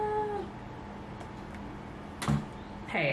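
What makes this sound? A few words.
humming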